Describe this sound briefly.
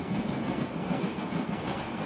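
London Underground 1996-stock Jubilee line train running past on surface track, wheels clicking over rail joints and points with a steady running drone.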